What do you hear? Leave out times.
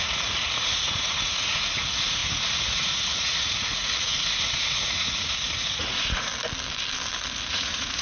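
Noodles and bean sprouts sizzling in a hot wok over a campfire, stirred and tossed with tongs, with small scrapes and ticks against the pan.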